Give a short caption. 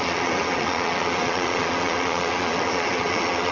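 Motorboat engine running steadily at cruising speed, with water rushing past the hull.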